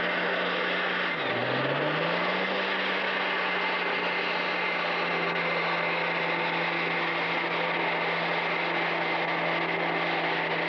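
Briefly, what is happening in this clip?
Super stock pulling tractor's diesel engine running flat out under heavy load as it drags the sled.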